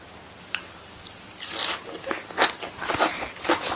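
Crunching and chewing of a crisp fresh lettuce leaf, close to the microphone. It starts about one and a half seconds in and runs on in quick, irregular crunches.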